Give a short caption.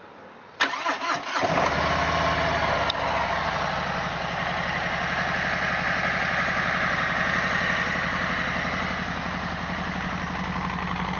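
2017 Harley-Davidson Tri Glide Ultra's Milwaukee-Eight 107 V-twin being started.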